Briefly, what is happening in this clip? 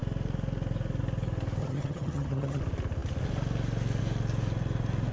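Motor scooter's small engine running steadily while riding, heard from the rider's seat.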